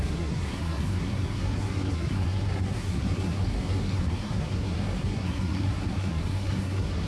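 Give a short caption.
Inside a moving commuter train carriage: the steady low rumble of the car running on the rails.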